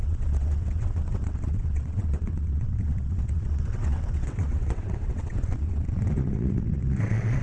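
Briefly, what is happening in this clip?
Rushing air of a skydiving freefall buffeting the camera's microphone.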